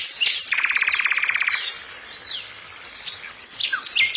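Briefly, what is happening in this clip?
Birds chirping and singing in rapid high trills and short calls.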